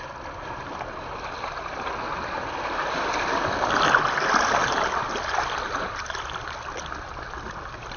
Minnehaha Avenue, Takapuna, Auckland, New Zealand - Waves and lava log hollows
Waves hitting the hollows in lava, where tree logs once were
August 2020